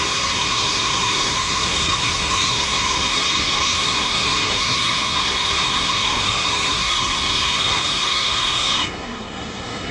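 Cinelog 35 FPV quadcopter's brushless motors and propellers whining steadily at a high pitch, picked up by the GoPro on board. About nine seconds in, the whine drops away suddenly as the throttle is cut, then rises steadily in pitch as the motors spool back up.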